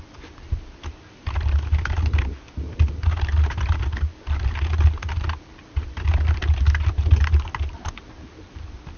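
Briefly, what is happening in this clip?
Typing on a computer keyboard: runs of rapid keystrokes broken by short pauses.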